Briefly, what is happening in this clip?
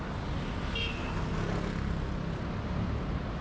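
Busy city avenue traffic: a steady rumble of passing vehicles.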